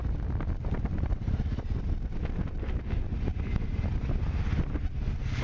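ATV riding over rough ground: the engine runs under heavy wind buffeting on the microphone, with scattered knocks.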